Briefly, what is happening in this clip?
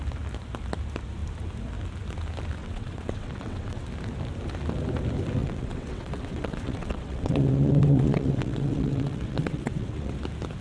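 Heavy rain falling steadily, with many close, sharp drop impacts.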